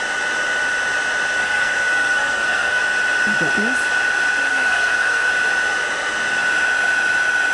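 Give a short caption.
Handheld embossing heat tool running steadily, blowing hot air to melt gold embossing powder on a stamped paper label: an even fan rush with a thin steady whine.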